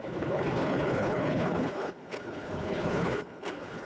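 Air rushing through a MistAway mist-collector blow-off box: one stretch of about two seconds, a brief break, then about one second more before it drops off, with a faint steady whine under it.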